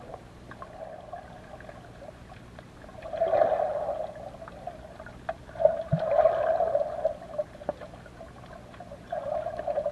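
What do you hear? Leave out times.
Muffled underwater water sounds picked up by a submerged camera.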